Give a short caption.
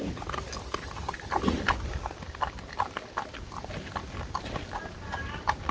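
A dog chewing a raw gilt-head bream, its teeth crunching through the fish's head and bones in irregular wet clicks and crackles.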